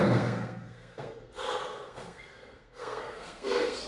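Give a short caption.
Two 24 kg kettlebells set down on a hard floor with a heavy thud.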